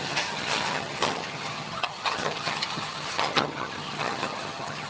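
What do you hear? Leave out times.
Large hail, baseball-sized, striking the stopped van's body and windows from inside the cabin, in scattered sharp bangs over a steady rush of wind and rain.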